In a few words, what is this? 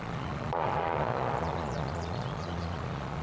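knocking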